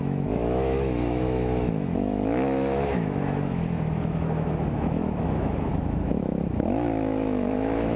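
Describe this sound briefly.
Dirt bike engine heard from on board, revving up and falling off over and over as the throttle opens and closes and the gears change.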